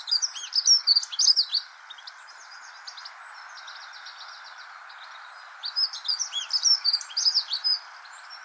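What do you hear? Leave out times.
Dunnock singing.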